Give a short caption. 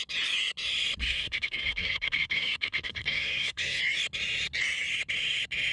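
Kingfisher nestlings begging in their burrow nest: a loud, continuous, harsh rasping chorus broken into rapid pulses, while the chicks are fed rats.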